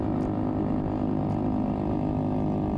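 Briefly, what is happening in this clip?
Honda RS150R motorcycle's single-cylinder four-stroke engine running at steady revs while the bike cruises at an even speed, its pitch holding level.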